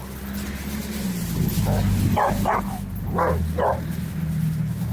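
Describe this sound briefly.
Dogs barking in rough play.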